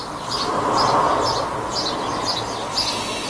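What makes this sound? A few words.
bird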